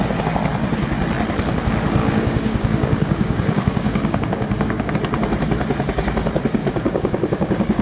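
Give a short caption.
Bell UH-1H Super Huey firefighting helicopter hovering low to dip its water bucket, its two-blade rotor beating steadily and loudly.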